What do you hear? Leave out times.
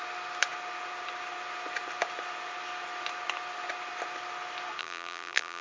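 A chef's knife slicing through a slab of smoked bacon, the blade knocking on a plastic cutting board in sharp, irregular clicks.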